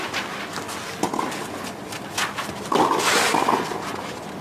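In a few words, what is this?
tennis ball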